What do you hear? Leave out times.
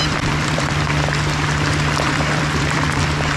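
Rain pattering on a boat's deck and the water around it, with scattered sharper drop ticks over a steady low hum.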